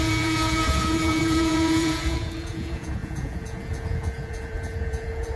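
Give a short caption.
Freight cars rolling slowly past, a lumber-loaded centerbeam flatcar among them, with a low rumble and a steady metallic squeal from the steel wheels.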